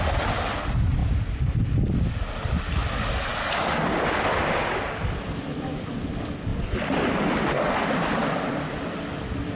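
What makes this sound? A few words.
waves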